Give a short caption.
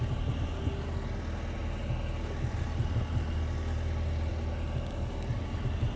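Fishing boat's engine running steadily, a continuous low hum.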